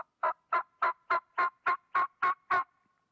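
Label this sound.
turkey call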